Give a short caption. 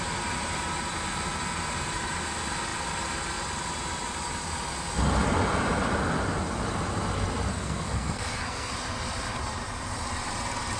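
GTD-350 helicopter gas turbine being spun up on its starter during a propane-fuelled start attempt: a steady whine with several gently drifting tones.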